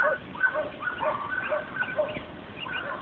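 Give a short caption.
A pack of hunting hounds (zagars) baying on the trail, faint, with short calls following one another in quick succession.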